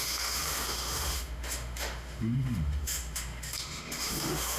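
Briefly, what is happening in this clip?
A person slurping noodles in fish broth from a small bowl.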